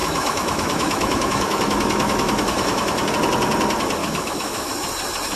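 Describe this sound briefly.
The 266 V8 of a 1963 International C120 pickup catches on a cold start after years sitting, fed on gas poured down the carburettor.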